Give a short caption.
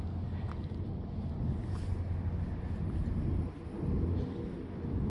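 A car driving slowly across a snow- and ice-covered parking lot, its engine and tyres making a low hum that grows louder as it comes near.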